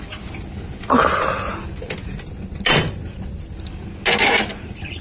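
Handling noises at a wood-burning cook stove: a scraping rustle about a second in, then a sharp knock about three seconds in, and a quick run of clicks and another knock near the end.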